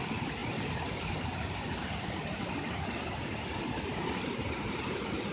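Whitewater rapids of a fast river rushing steadily.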